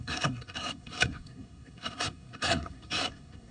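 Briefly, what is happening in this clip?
A rotary carving handpiece with a small burr runs with a steady high whine as it grinds into walnut.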